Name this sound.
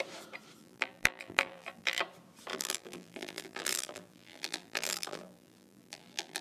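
ratchet wrench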